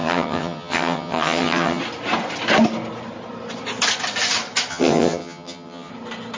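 Irregular clanks, knocks and scrapes of sheet metal as an older GE dryer's drum is handled and pulled out of its cabinet, the clatter coming in two clusters with a brief lull between them.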